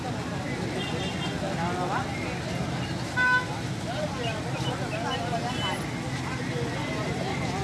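Busy outdoor market ambience: scattered background voices over a steady traffic hum. A short horn beep sounds a little over three seconds in and is the loudest moment.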